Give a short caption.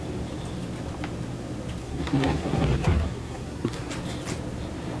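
A guinea pig chewing and tugging at mustard greens: faint scattered clicks and leaf rustling.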